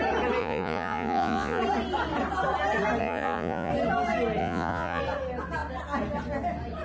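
Several people talking over one another in indistinct chatter, with no single clear voice.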